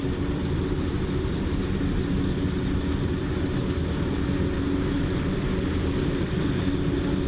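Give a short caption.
John Deere self-propelled forage harvester chopping standing maize, its engine and cutterhead making a steady loud drone with a low hum, together with the tractor pulling the silage trailer beside it.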